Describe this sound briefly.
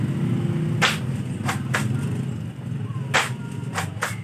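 Spring-powered airsoft pump shotgun (M690 replica of a Mossberg 590A1) being racked and fired: about nine sharp clacks and snaps, some in quick pairs, over a steady low background sound.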